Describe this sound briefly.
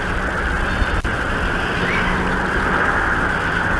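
Steady rushing outdoor background noise on the nest camera's microphone, broken by three very brief dropouts.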